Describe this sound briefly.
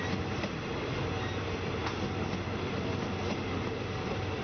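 Passenger coaches of a State Railway of Thailand train rolling past, wheels clacking over the rail joints in an irregular run of clicks over a steady low rumble.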